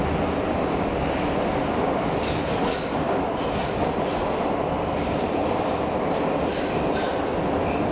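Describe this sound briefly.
Metrowagonmash metro train heard from inside the car while running at speed through the tunnel: a steady loud rumble with several humming tones from the drive, and occasional clacks from the wheels on the rails.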